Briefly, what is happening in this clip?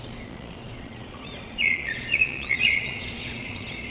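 Birds chirping in the background: many short, high chirps in quick runs, louder in two clusters, over a faint steady hum.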